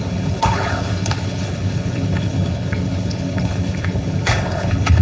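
Bread slices frying in hot oil in a nonstick pan, a faint steady sizzle, with a few sharp clicks about half a second in and near the end from metal tongs knocking against the pan.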